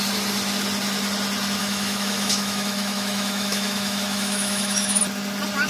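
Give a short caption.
Wood lathe running, a steady motor hum with a high whine.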